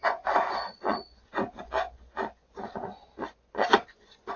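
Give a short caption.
Gloved hands working irrigation cable into a plastic sprinkler-timer housing: a string of faint, irregular scrapes, rubs and small knocks of cable against plastic.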